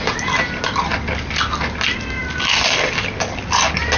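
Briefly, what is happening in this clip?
A person biting into and chewing crisp fried breaded food close to the microphone: repeated crunches and mouth clicks.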